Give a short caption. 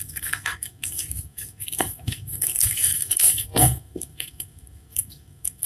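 Paper and clear sticky tape being handled: crinkling, rustling and tearing in irregular bursts.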